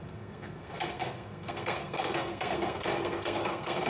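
Small metal parts clinking and rattling in a quick run of sharp clicks, starting about a second in and lasting about three seconds: a collet and number 38 drill bit being handled at a milling machine spindle.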